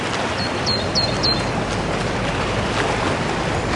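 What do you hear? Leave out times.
Waves washing against a rocky shore: a steady rush of water.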